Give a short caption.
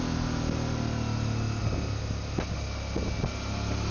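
Motorcycle engine heard from the rider's seat, with a steady rush of wind and road noise.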